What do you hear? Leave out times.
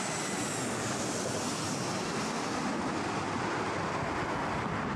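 Jet airliners with gear down on approach passing low overhead: a steady loud jet engine noise with high whining fan tones.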